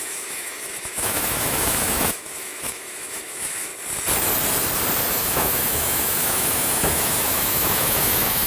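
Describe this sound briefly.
Multiplaz steam-plasma torch, running on a water-ethanol mixture, hissing as it welds a steel exhaust pipe.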